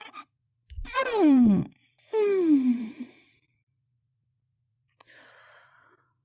AS086508 joy
voice of user AS086508